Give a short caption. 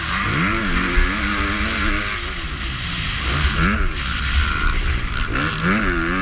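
450cc four-stroke motocross bike engine heard from an onboard camera, repeatedly revving up through the gears and backing off as it races around the track.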